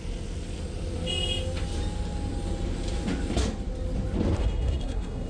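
Excavator diesel engine running steadily. A short high beep comes about a second in, and a single sharp clank comes just past the middle.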